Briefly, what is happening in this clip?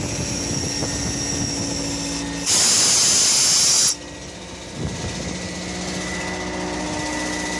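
Generator set's engine running steadily.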